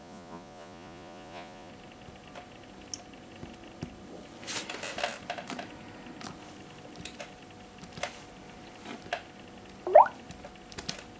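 Fingers tapping a smartphone touchscreen and pressing the physical home button of a Samsung Galaxy Note 2: scattered light clicks and taps, busier about four and a half seconds in. A short rising chirp sounds about nine and a half seconds in.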